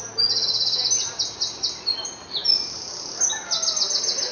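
Songbirds singing in the trees: a run of rapid, high trilled phrases and sharp chirps, one after another.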